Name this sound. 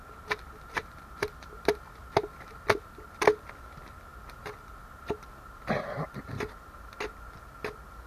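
hatchet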